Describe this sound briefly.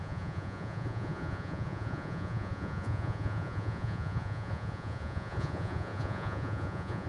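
Big Volvo EC700C crawler excavators' diesel engines running steadily under hydraulic working load, with a faint evenly repeating beep.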